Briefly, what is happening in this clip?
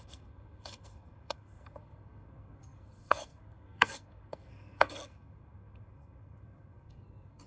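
Kitchen knife dicing a shallot on a wooden chopping board.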